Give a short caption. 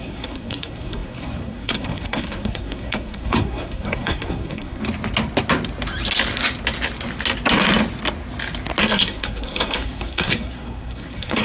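Small metal clicks and knocks of a cam lock being handled, with its keys jangling, as a Phillips screwdriver tightens the screw that holds the new cam. The clicks are scattered and irregular.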